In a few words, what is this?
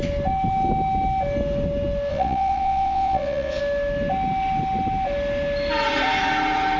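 crossing alarm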